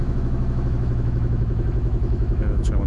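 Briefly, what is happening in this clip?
Engine of a motorised wooden river boat running steadily under way.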